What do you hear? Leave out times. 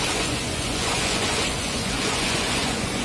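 Automatic tunnel car wash heard from inside the car.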